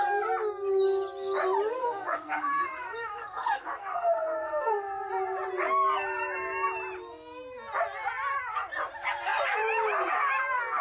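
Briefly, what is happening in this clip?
A pack of wolves howling in chorus: several long howls overlap and slide up and down in pitch, mixed with yips and short barks.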